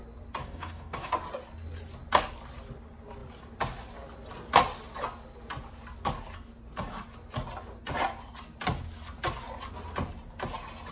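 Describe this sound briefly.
Metal-bladed Venetian plaster trowel scraping across a plaster sample board, spreading wax in circular strokes.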